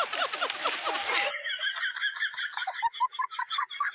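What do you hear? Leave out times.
Laughter in quick repeated bursts over a loud hiss-like background noise.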